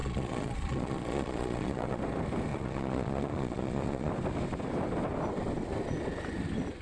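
Wind buffeting the phone's microphone: a loud, steady rushing rumble that eases briefly about six and a half seconds in.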